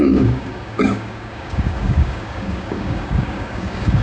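A man clearing his throat once near the start, followed by a single short, sharp click about a second in.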